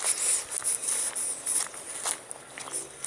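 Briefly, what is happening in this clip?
Soft scuffing and rustling of a person walking, with a few short sharp clicks.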